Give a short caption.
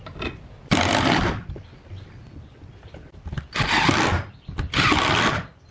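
Cordless drill driving long wood screws into pine, about a dozen in turn.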